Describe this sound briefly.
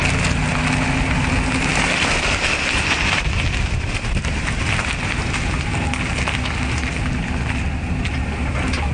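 Ford 7.3-litre naturally aspirated V8 of a Super Duty pickup running, heard as a steady low rumble under a loud rushing noise of wind on the microphone.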